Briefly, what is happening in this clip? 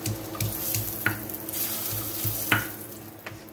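A slice of smoked beef sizzling in a hot nonstick frying pan.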